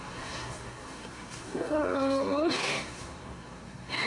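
A single drawn-out vocal call about a second long, held on one pitch and lifting at the end, followed by a short breathy burst.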